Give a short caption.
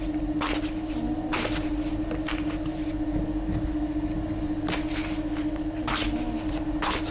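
Tarot cards being shuffled by hand.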